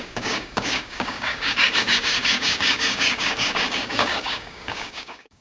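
Edge of a veneered marquetry panel held against a running belt sander, a rasping sanding noise that swells and fades about four or five times a second. It cuts off suddenly near the end.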